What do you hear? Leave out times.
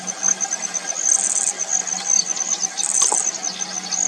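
Grassland insects calling: a steady high cricket trill.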